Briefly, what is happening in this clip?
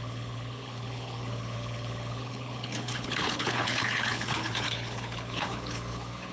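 Yanmar mini excavator's diesel engine running steadily while its bucket rips into an old wooden garage. Wood cracks and splinters and boards and roofing crash down in repeated bursts.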